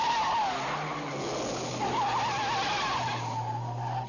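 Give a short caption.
Car tyres squealing in two long, wavering squeals as cars corner hard in a chase, over the sound of engines running at speed.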